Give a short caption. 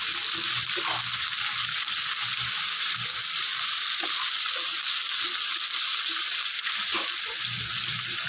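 Corned beef and garlic frying in oil in a nonstick pan: a steady sizzle that slowly dies down, with scattered taps and scrapes of a plastic spatula. A low hum comes and goes in four stretches.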